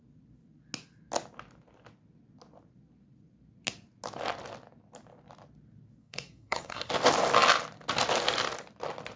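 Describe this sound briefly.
Doms white dustless chalk sticks clattering and clinking against one another as a hand stirs and scoops through a heap of them in a plastic tub. The clatter comes in bursts.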